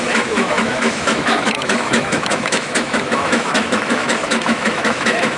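Steam road locomotive under way, its exhaust chuffing in a steady, even beat of about three beats a second.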